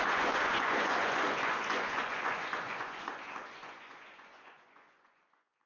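Audience applauding, many hands clapping, fading out steadily to silence about four and a half seconds in.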